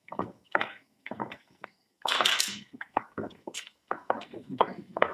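Dancers' shoes striking the stage floor: an irregular series of thuds and taps from steps and stamps, with a brief louder rush of noise about two seconds in.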